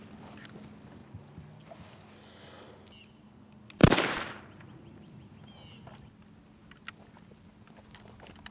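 A single rifle gunshot about three and a half seconds in: one sharp crack with a short decaying tail. Faint small clicks and quiet outdoor background sound surround it.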